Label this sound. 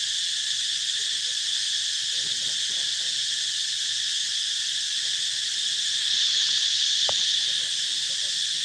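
insects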